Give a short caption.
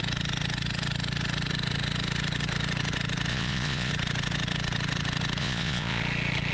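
Toolman LT5105 electric jackhammer running steadily, its chisel hammering and breaking concrete.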